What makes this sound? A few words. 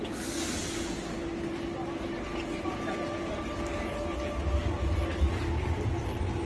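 machine hum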